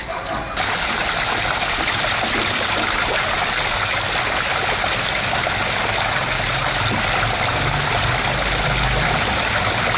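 Water gushing steadily out of the open PVC outlet pipes of a plastic water storage tank and splashing onto the ground as the tank drains; it swells up about half a second in.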